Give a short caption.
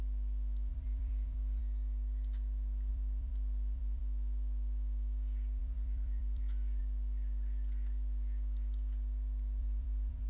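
Steady low electrical hum throughout, with a few faint scattered computer keyboard and mouse clicks as code is edited.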